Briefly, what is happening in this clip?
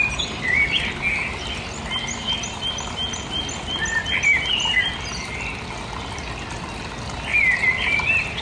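Songbirds singing faintly over a low outdoor background hiss.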